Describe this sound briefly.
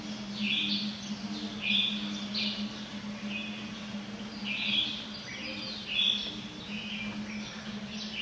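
Many birds chirping and calling in short, quick notes.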